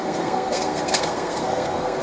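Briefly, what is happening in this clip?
HTVRont Auto electric heat press closed on a tea towel during a short press: a faint steady hum with a few light, scattered clicks.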